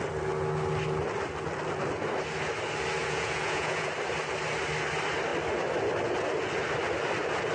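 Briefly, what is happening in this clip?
Steady drone of a light aircraft's engine in flight, mixed with heavy wind rush on the microphone.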